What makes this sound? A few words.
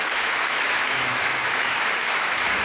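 audience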